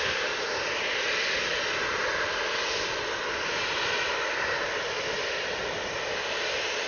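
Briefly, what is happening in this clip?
Twin CFM56-7B turbofan engines of a Boeing 737-800 running at low taxi power.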